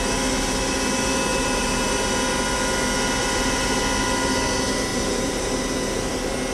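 Sub-spindle of a Star SV-32J Swiss-type CNC lathe spinning at 4000 rpm: a steady mechanical whine made of many held tones. A single sharp click comes near the end.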